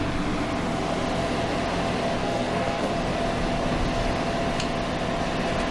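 An SUV's engine running steadily as the vehicle drives up and idles: an even mechanical hum.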